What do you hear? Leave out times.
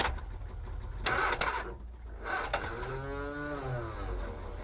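Car engine running and revving.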